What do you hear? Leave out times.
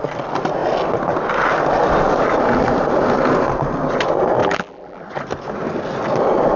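Skateboard wheels rolling on concrete with a steady, building rolling noise, broken by sharp clacks of the board's tail and wheels striking the ground.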